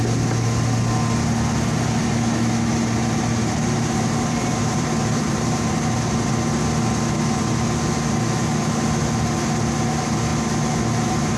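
Unique 2722 CNC machining center running between cuts, with its cutter spindles spinning free and not cutting wood. A steady hum with several constant tones over a hiss, unchanging throughout.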